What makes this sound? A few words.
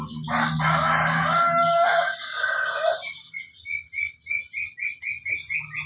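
animal call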